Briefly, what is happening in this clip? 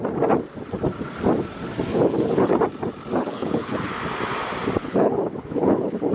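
Wind buffeting the microphone in irregular gusts, rising and falling throughout.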